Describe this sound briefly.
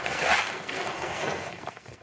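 Horticultural grit scooped by hand from a plastic bag and scattered over compost in a pot: gravelly rattling and crunching with rustling of the bag, in several spells.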